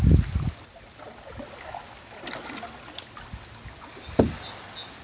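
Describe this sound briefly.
Canoe sounds on calm water.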